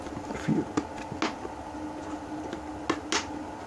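Handling noise from a plastic helmet shell: four short sharp knocks and clicks as the helmet is gripped and turned, the second and last the loudest.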